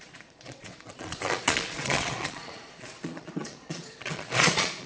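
Large cardboard box being cut open with a knife: the blade scraping and slicing through packing tape and cardboard, with tearing, rustling and knocks on the box in irregular bursts, loudest about one and a half seconds in and again near the end.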